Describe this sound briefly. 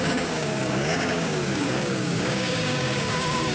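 Many motorcycle engines running together and being revved again and again, their pitches rising and falling over one another.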